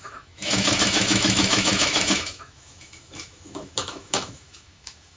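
Sewing machine running steadily for about two seconds as it top-stitches along the top of a fabric card slot, then stopping. A few light clicks and handling taps follow as the piece is taken out from under the presser foot and the threads are snipped.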